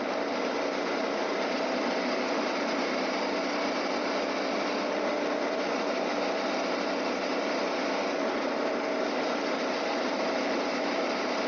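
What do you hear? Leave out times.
Suzuki V-Strom 650's V-twin engine running at a steady cruise, with a constant rush of wind and road noise.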